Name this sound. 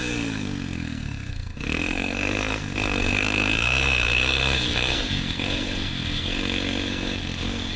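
dirt bike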